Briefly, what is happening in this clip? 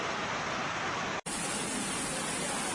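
Flash floodwater rushing down a street in a steady, loud rush of water.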